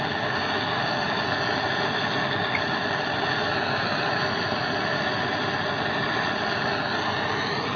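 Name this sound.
blowtorch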